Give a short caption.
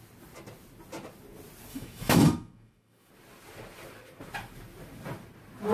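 A large latex balloon bursting as someone sits down on it.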